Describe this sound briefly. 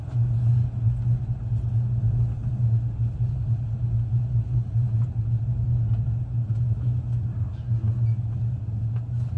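Moving passenger train heard from inside the carriage: a steady low running rumble.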